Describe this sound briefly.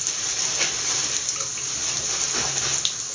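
Tap running into a bathroom sink.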